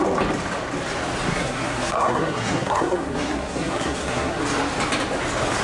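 Bowling ball rolling down the lane with a steady rumble, then a clatter of pins being knocked down about one and a half seconds in.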